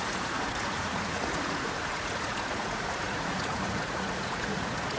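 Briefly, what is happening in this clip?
Steady rush of running water from a glacial meltwater stream.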